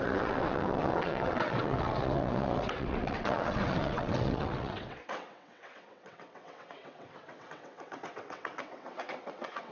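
Skateboard wheels rolling over concrete: a loud rumble with one sharp knock partway through, cutting off suddenly about four and a half seconds in, then quieter rolling with a run of clicks that come quicker toward the end.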